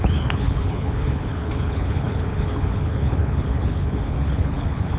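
Summer outdoor ambience: insects chirring over a steady low rumble, with a brief high chirp near the start.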